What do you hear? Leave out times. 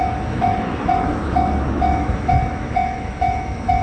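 Freight train of container wagons passing close by.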